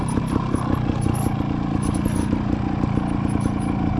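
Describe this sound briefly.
Trials motorcycle engine running at low speed over rough dirt, the revs rising and falling several times as the throttle is blipped.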